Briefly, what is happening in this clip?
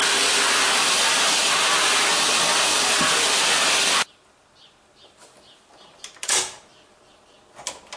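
A hand file rasping in quick strokes to enlarge a lock hole in a metal door edge.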